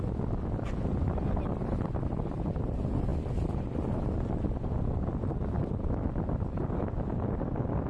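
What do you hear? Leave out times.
A vehicle on the move, with steady, loud engine and road noise heaviest at the low end.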